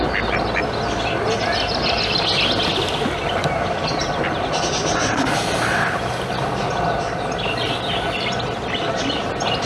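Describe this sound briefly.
Waterbirds calling at a pond.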